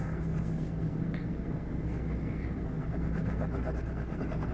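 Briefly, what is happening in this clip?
Graphite pencil shading on a paper worksheet.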